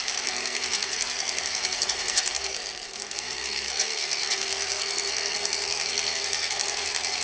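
Sewing machine running at a steady pace, top stitching along the edge of layered cotton fabric. It eases briefly about two and a half seconds in, then runs on and stops near the end.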